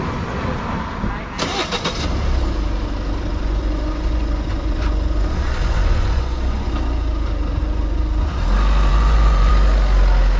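Motor traffic passing on a road, a steady engine rumble that swells louder near the end. A short burst of clicking and rustling comes about two seconds in.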